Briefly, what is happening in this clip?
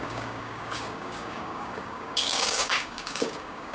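Cowboy boots stomping on vintage radio vacuum tubes on a concrete floor.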